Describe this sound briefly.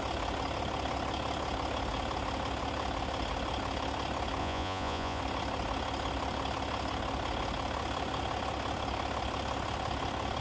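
An engine idling steadily, its even hum unchanging throughout.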